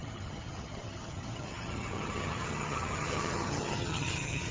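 Engine of a road vehicle drawing near: a low, steady drone that grows louder over about four seconds, then eases off near the end.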